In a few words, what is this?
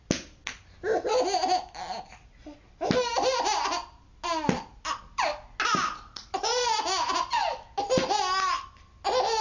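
baby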